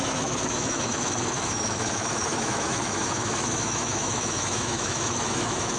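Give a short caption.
Heavy-lift helicopter hovering close overhead with a suspended load, its rotor and engine noise loud and steady.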